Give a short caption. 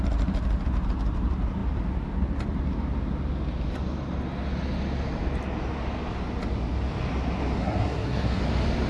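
Heavy diesel trucks and street traffic running with a steady low rumble.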